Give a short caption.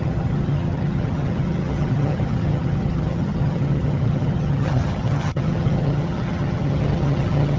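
Boat motor running steadily, with wind noise on the microphone.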